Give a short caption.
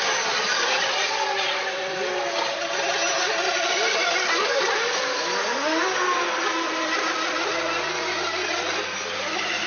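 Several electric RC racing boats running flat out, their motors whining as several tones at once, with the pitch sliding up and down as boats pass close by, over the hiss of spray.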